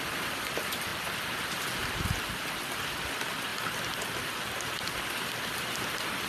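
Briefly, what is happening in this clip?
Heavy rain pouring down steadily, with scattered individual drops ticking close by and a couple of soft low thuds.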